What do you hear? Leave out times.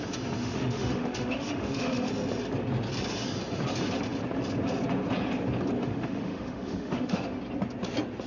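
Ride-on miniature railroad train running along its track, heard from a passenger car: a steady rumble from the wheels and cars with frequent short clicks.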